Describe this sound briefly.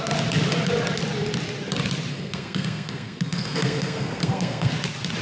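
Basketballs being dribbled hard on a hardwood gym floor, two balls at once, in a quick, uneven run of bounces.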